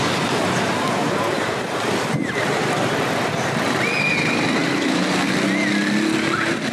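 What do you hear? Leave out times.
Busy city street ambience: people talking nearby over steady road traffic.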